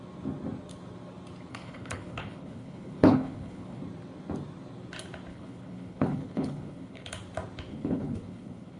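Small screwdriver driving screws to fix a motor to a plastic robot-car chassis plate: light, irregular clicks and taps of the screwdriver, screws and parts being handled, with a sharper knock about three seconds in and a few quick taps near the end.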